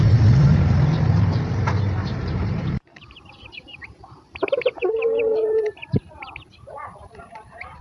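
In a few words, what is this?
chicken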